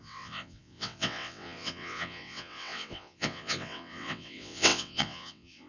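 Metal spoon clinking and tapping irregularly against the sides of a mug while stirring a hot chocolate bomb into milk, with a louder clink about four and a half seconds in.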